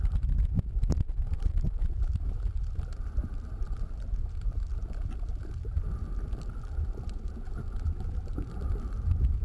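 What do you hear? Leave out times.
Muffled underwater rumble of water moving around a submerged camera's housing.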